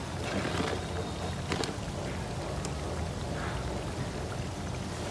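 Steady low background rumble and hiss with a few faint clicks.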